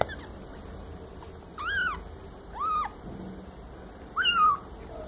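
Young red Maine Coon kitten mewing: about four short, high, thin mews, each rising then falling in pitch, roughly a second apart, with a fainter one near the start.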